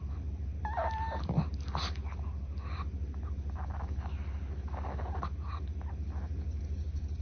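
Long-coat Chihuahua whining and whimpering through its nose, begging: one short high whine about half a second in, then softer nasal whimpers.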